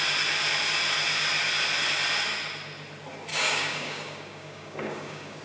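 Small electric motor of a single-motor modular appliance prototype running with a steady hissing whir, cutting off about two and a half seconds in. Two brief bursts of similar noise follow, about a second and a half apart.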